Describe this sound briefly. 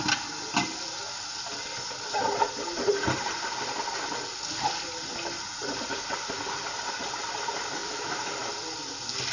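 Kitchen faucet running steadily into a sink while a plastic blender jar is rinsed under the stream, with a few knocks along the way.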